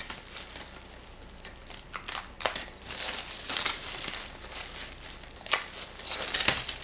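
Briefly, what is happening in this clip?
Thin clear plastic film crinkling in irregular bursts as it is handled and trimmed away with scissors.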